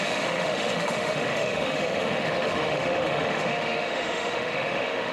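Empty covered hopper cars of a freight train rolling on the rails: a steady wheel-and-car rumble that eases a little near the end as the train moves away.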